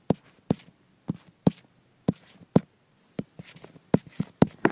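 A stylus tapping and clicking on an iPad's glass screen as numbers are handwritten: about a dozen sharp, irregular taps, coming faster near the end.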